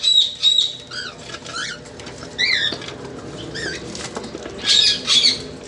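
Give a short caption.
A flock of cockatiels calling: clusters of short, arching chirps between brief pauses.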